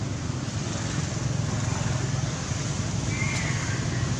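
Steady low rumble and hiss of outdoor background noise, with a faint short high call about three and a half seconds in.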